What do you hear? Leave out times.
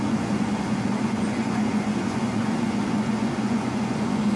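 Steady cabin noise of a Boeing 777-300ER taxiing, heard from a window seat: its GE90 engines at idle and the cabin air make a constant low hum under an even rush.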